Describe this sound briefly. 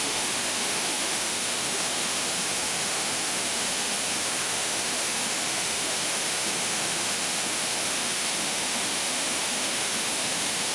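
Waterfall pouring into a plunge pool: a steady, loud rush of falling water that does not change.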